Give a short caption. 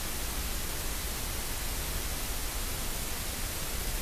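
Steady static hiss from a nest-cam audio feed, even across all pitches and unchanging, with no bird calls or other events in it.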